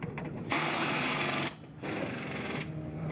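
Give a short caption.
Pit-stop tyre change.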